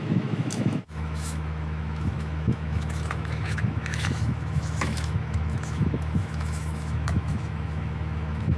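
Light clicks, ticks and scrapes of small tools working on a phone. A steady low electrical hum, like a small machine or mains-powered bench tool, switches on about a second in.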